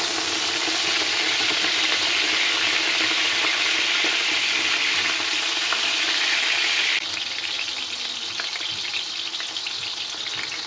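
Cubed potatoes frying in hot oil in a metal wok: a steady sizzle, stirred with a wooden spoon. The sizzle gets a little quieter about seven seconds in.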